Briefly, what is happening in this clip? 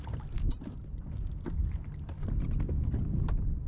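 Wind rumbling on the microphone aboard a small fishing boat, with scattered sharp clicks and knocks of tackle and the fish being handled.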